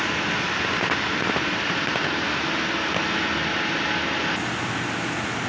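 EKO 175 electric nut roasting machine running, a steady rushing noise from its fan and conveyor, with a few sharp clicks in the first half.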